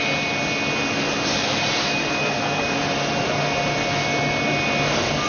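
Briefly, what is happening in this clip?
Okuma Macturn 350 CNC lathe machining a metal workpiece: a steady hiss of cutting noise with a thin, steady high whine.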